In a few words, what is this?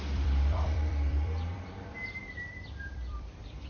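car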